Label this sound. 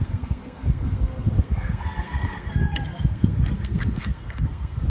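rooster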